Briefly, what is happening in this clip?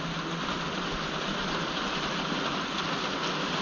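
Steady rain falling during a thunderstorm, an even hiss that holds level throughout.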